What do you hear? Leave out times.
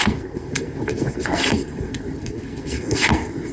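Pokémon trading cards being flipped through by hand: a few soft slides and flicks of card stock.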